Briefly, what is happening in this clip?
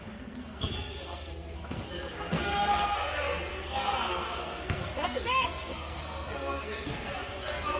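A basketball bouncing and being dribbled on an indoor gym floor in repeated sharp knocks, with players and spectators calling out in the echoing hall.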